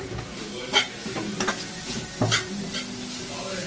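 A spoon knocking and scraping against a nonstick frying pan while spices are stirred into the filling: three sharp clicks, roughly a second apart.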